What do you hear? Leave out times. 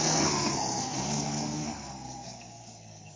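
Diesel engine of a Mahindra 585 tractor fitted with a Holset turbocharger, running under load while the tractor pulls a rotavator through soil.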